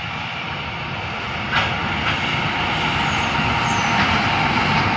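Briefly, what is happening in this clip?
Freight train hauled by a CSR SDA4 diesel locomotive passing close by.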